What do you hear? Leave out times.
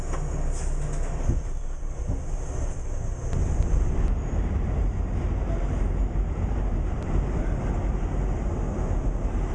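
New York City subway train running through a tunnel: a steady rumble and wheel noise.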